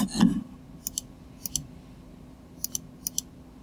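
Computer mouse clicking: four quick pairs of light clicks, each pair like a double-click, spread across the few seconds.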